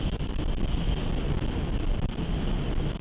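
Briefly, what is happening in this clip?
Strong wind buffeting an outdoor microphone: a loud, steady low rumble with a constant hiss above it.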